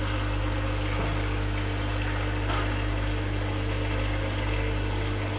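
Steady low mechanical hum, unchanging in pitch and level, over a faint even hiss.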